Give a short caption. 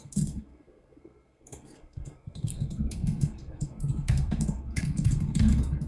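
Typing on a computer keyboard: runs of rapid key clicks broken by several short pauses.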